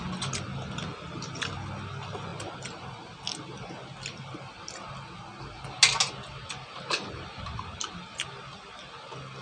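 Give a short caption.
Mussel shells clicking and clinking as they are handled and eaten from a steel pan: scattered small clicks.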